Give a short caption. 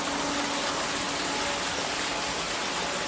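Garden fountain water splashing in a steady hiss that slowly grows quieter.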